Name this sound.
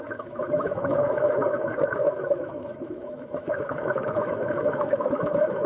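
water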